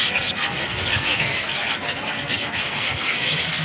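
A large flock of gulls calling over the river: many short, high cries overlapping without a break.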